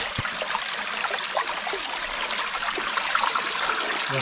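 River water running steadily, with small trickles and splashes.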